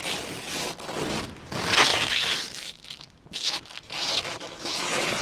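A large clear plastic sheet crinkling and rustling loudly as it is spread out and handled, in several surges of a second or so each.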